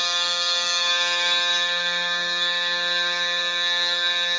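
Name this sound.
TIG welding arc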